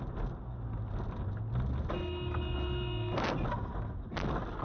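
Car engine and road noise heard from inside a moving car; a car horn sounds for about a second, then a loud bang of a collision, followed by a second sharp bang about a second later.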